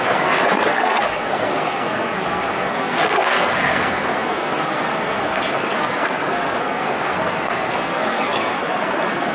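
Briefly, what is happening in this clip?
Steady rush of flowing stream water.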